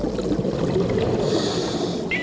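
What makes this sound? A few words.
bird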